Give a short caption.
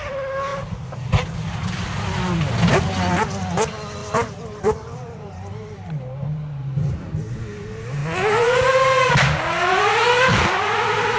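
Rivet Mazda rally car's engine revving hard, its pitch rising and falling with each throttle lift and gear change.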